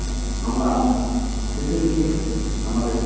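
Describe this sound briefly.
A man speaking into a headset microphone in short phrases, over a steady low electrical hum.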